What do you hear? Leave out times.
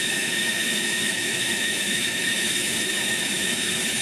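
F-16 fighter's jet engine running steadily while parked for pre-flight ground checks: a high, even whine over a loud rush of noise, unchanging in pitch and level.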